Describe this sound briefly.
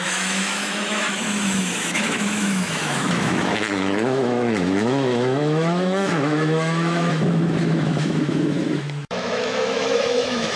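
Rally car engines at full throttle, the pitch climbing and dropping again and again with gear changes and lifts for corners.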